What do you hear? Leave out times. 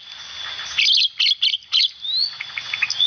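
Caged Javan myna singing vigorously: a long, dense stream of rapid chattering clicks, squeaks and short whistles, with only brief pauses.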